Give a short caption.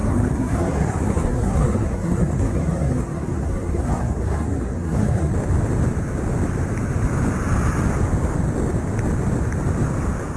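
Wind buffeting the microphone of iVUE 720p camera glasses worn while cycling, a loud steady rumble that swells and eases, even with foam tape over the mic hole.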